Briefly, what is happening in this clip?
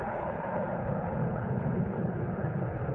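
Dassault Falcon 8X's three Pratt & Whitney Canada PW307D turbofans at takeoff power as the jet climbs out: a steady, noisy jet roar.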